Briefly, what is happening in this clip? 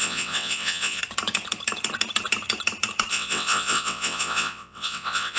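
Fork beating eggs in a mug: rapid, steady clicking of the metal tines against the mug's wall.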